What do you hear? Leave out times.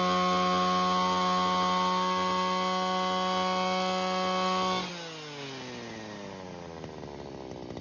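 Robin NB351 brush cutter's small two-stroke engine running.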